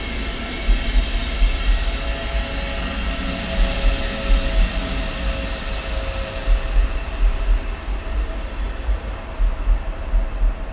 Helsinki, Finland - Trains between Helsinki mainstation and Pasila
Trains manoeuvring between Helsinki main station and Pasila on 26.10.2015, around 20:00h.
Recorded with a LOM stereo pair of Omni microphones and (separate file but simultaneously) an Electrosluch 3 to record electrostatics. Minimal editing done, no cutting.
26 October 2015, 20:00